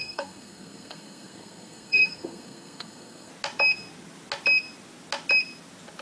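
Soldi Smart Plus counterfeit banknote detector beeping as its buttons are pressed. There are about six short, high beeps, each paired with the click of a plastic push-button, as its setup menu is stepped through.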